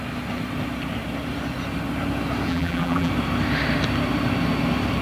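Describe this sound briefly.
Stadler GTW diesel multiple unit approaching, its diesel engine running with a steady low hum that grows steadily louder as it nears.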